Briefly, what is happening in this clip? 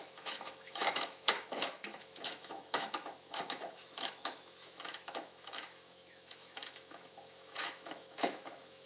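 Irregular clicks, taps and short scraping sounds of hands and tools working on a jet ski, over a steady faint hum.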